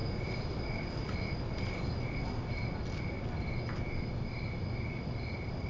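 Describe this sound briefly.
Crickets chirping in a steady, evenly pulsed high trill, over a low, even background rumble.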